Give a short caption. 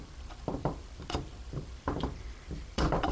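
Light metallic clicks and scrapes of a screwdriver shaft working in the cross-hole of an aluminium spinner nut as it is turned to tighten a propeller onto a brushless motor's prop adapter, with the plastic propeller being handled. The clicks come at uneven intervals.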